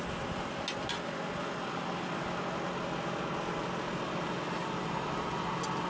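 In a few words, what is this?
forge blower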